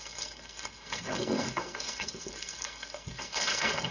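Cardboard box and plastic wrapping rustling and crinkling as a wrapped stack of wooden Jenga blocks is slid out of the box, with a louder crackle near the end.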